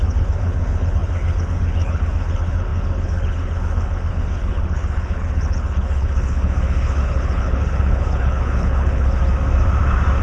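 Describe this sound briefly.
Diesel freight locomotives running, a steady low engine rumble with a faint steady whine above it, growing gradually louder as the train approaches.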